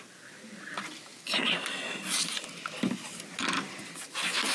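A rotary cutter's round blade scraping through fabric against an acrylic ruler on a cutting mat, with several sharp clicks as the cutter and ruler are handled.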